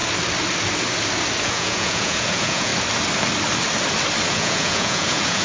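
Water of a waterfall cascade pouring and splashing over rock ledges close by: a steady, unbroken rush.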